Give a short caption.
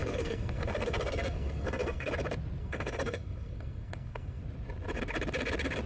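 Small half-round needle file rasping in quick short strokes on a steel fishing hook, cutting the barb, in runs of strokes with short pauses between them. A steady low rumble runs underneath.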